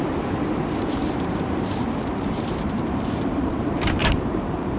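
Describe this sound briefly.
Iron latch bar on a church door clacking and rattling as a gloved hand works it.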